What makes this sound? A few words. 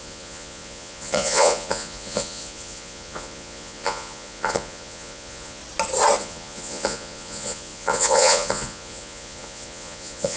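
spoon stirring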